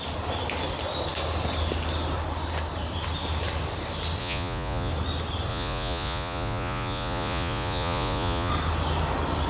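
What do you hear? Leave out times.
Rural outdoor ambience.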